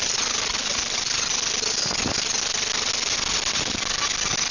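Angle grinder with an abrasive disc grinding the metal hub of an old wooden cart wheel: a steady rasp over a high motor whine, swelling and easing as the pressure changes.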